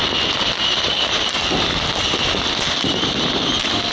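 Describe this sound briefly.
Many fireworks and firecrackers going off at once, a dense unbroken crackle of pops and bangs with no pause.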